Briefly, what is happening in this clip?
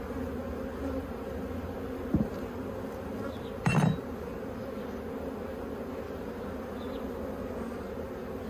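Honeybees buzzing in a steady hum around an open top bar hive. A few knocks of the wooden top bars being set back together come through.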